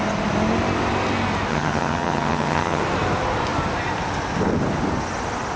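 City street traffic: a steady hum of cars and engines on the road, with passers-by's voices mixed in.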